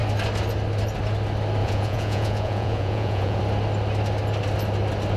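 Pre-war Leyland Metz turntable ladder fire engine on the move, its engine running with a steady low drone, with light clicks and rattles over it.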